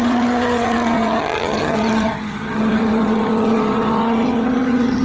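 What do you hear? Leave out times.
996 Porsche 911 GT3's naturally aspirated flat-six engine running hard as the car is driven on a tarmac rally stage, passing by. The engine's pitch falls and rises through gear changes.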